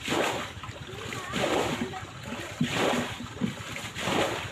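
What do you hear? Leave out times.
Pond water bailed out by hand with a pan.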